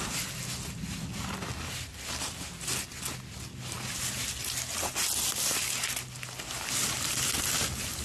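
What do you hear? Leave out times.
Rustling and crackling of someone moving and working on the forest floor litter, with scattered sharp snaps and clicks over a low steady rumble.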